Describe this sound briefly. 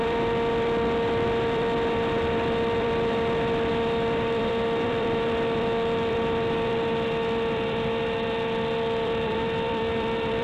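Electric motor and propeller of a Bixler 2 RC foam plane, heard close up from the onboard camera.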